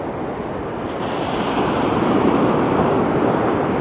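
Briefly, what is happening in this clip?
Ocean surf washing onto a sandy beach.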